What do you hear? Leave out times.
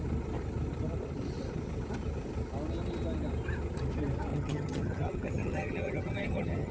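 Road and wind noise from riding in a moving vehicle, with voices in the background.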